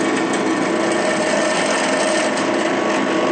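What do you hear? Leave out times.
Power drill running steadily, boring the belly-hook hole into the wooden body of a hand-made fishing plug.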